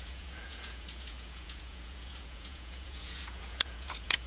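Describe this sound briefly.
Computer keyboard typing.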